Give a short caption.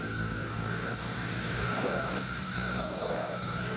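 Small dirt bike engine running at a steady, even pitch while the bike is held up in a wheelie, with other small dirt bikes running around it.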